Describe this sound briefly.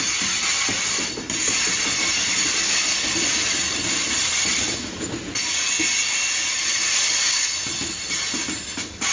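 Freight train of black tank cars rolling slowly past at close range, its steel wheels squealing on the rails over a low rumble and clatter.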